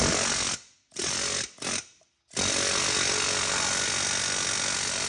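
Pneumatic air hammer with a pointed chisel bit rapidly hammering on a rusted, seized sway bar link. A run of blows stops about a second in, then come two short bursts, then a long steady run from about halfway through.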